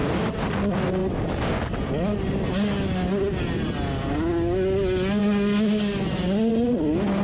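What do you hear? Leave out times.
KTM 125SX single-cylinder two-stroke motocross engine run hard, its pitch climbing and falling again and again with throttle and gear changes.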